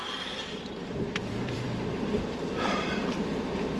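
Pickup truck's engine idling, heard from inside the cab, with a man breathing out heavily about three seconds in.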